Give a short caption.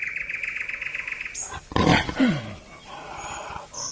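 A run of different animal calls, one after another with hard cuts between them.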